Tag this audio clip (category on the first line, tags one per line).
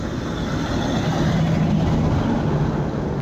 Sound effects > Vehicles
automobile
vehicle